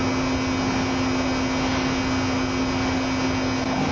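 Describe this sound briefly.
Steady electrical hum on one low pitch, with fainter steady tones above it, unchanging throughout.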